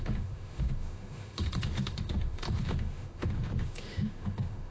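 Computer keyboard being typed on: irregular runs of key clicks broken by short pauses.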